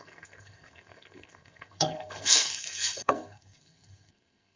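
A spoon stirring and scraping in a stainless steel pot of simmering gravy, with a short run of scrapes and clinks against the pot from about one and a half seconds in. The sound then fades and cuts out near the end.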